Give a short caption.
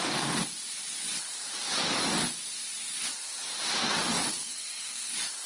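The 1933 Burmeister & Wain H.C. Ørsted diesel engine puffing out rhythmic bursts of hissing air.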